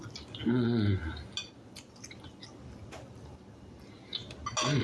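A person eating with a fork from a plate: a short hummed "mm" of enjoyment about a second in, another brief voiced sound near the end, and faint clicks of the fork and chewing in between.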